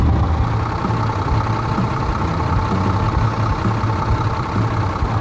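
Backhoe loader engine running steadily: a low, pulsing engine note with a steady whine above it.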